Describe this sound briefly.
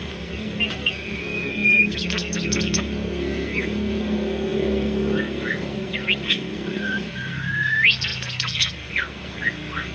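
A caged bimoli songbird singing in several bursts.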